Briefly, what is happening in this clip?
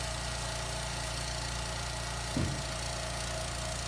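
Engine and hydraulic pump of a sidelifter truck running steadily under load, a low rumble with a constant whine, as the hydraulic arms lift a portable storage container.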